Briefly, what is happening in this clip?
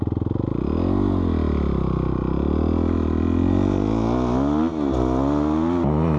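Kawasaki KX dirt bike engine under riding load, the revs repeatedly climbing and dropping back as the rider throttles up, shifts and rolls off.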